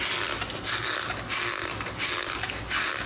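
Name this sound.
rubbing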